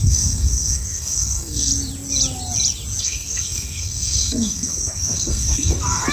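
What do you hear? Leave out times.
Rural homestead ambience.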